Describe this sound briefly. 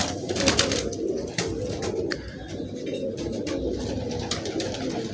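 Domestic pigeons cooing in their loft, a faint continuous chorus.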